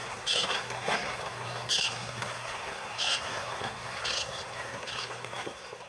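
Short high chirps, roughly one a second, over a faint low steady hum; the sound fades out near the end.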